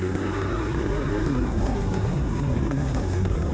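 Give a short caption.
Royal Enfield Continental GT 650's parallel-twin engine running through an aftermarket Red Rooster exhaust while riding.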